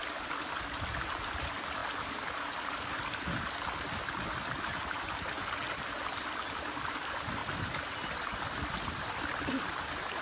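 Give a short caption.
Shallow stream running over a rock bed, a steady rush of flowing water.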